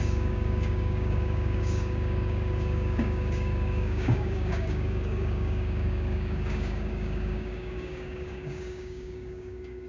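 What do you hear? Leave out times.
Volvo hybrid bus heard from inside the passenger saloon.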